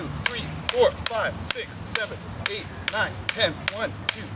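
A metal ball bounced again and again off the steel head of a 16-pound sledgehammer: sharp metallic clinks about two a second, each with a brief high ring.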